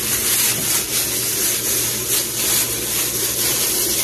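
Thin plastic bag crinkling and rubbing as flour-coated chicken pieces are worked in it by hand, over a steady low hum.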